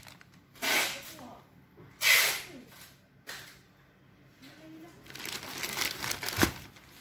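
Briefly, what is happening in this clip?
Black plastic courier bag crinkling and rustling in irregular bursts as it is handled and pulled open.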